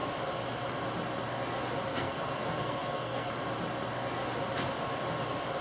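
Steady low mechanical hum with a faint hiss and a thin steady higher tone: room tone in a small room.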